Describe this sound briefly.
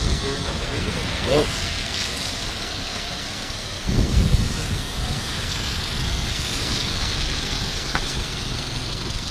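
Road traffic passing on a wet road, tyres hissing.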